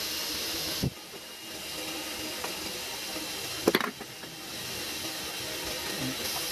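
Steady hiss with small knocks of metal parts being handled: a car horn's metal base plate and contact assembly turned over in the hands, with a light knock about half a second in and a sharper click about three and a half seconds in.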